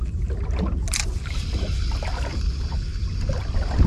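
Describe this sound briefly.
Small boat on the sea: a steady low rumble of water and wind around the hull, with scattered light knocks of gear on board.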